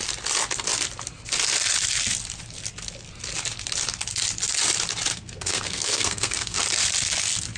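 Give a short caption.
Foil trading-card pack wrappers crinkling and tearing as packs are ripped open and the cards inside are handled.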